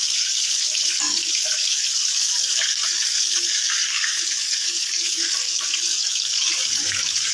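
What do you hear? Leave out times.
Whole fish shallow-frying in hot oil in a steel kadai, a steady sizzling hiss with faint scattered pops and spits.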